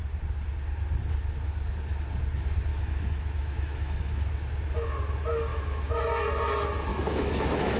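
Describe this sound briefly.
Diesel locomotives running light engine, led by T class T363, approach with a steady low engine drone.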